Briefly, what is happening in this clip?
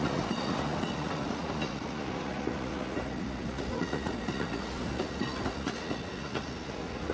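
Amtrak Superliner bilevel passenger cars rolling past: a steady rumble of steel wheels on rail, with irregular sharp clicks from the wheels passing over the track.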